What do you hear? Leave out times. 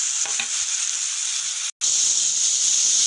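Chopped tomatoes sizzling in hot oil in a frying pan with fried onions, the sizzle swelling as they go in. A spoon scrapes and taps against the pan in a regular rhythm as they are stirred.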